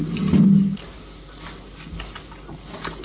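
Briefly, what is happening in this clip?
A person eating a ripe, peeled mango held in the hands: wet mouth sounds of biting, sucking and chewing the soft flesh, a run of small clicks and smacks.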